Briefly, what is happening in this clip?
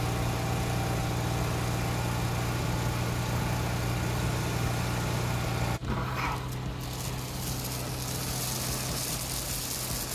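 Honda petrol engine driving a Masport rotary vane vacuum pump.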